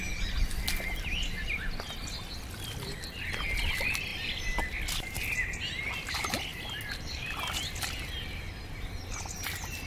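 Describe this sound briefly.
Small birds chirping and twittering throughout, many short calls overlapping.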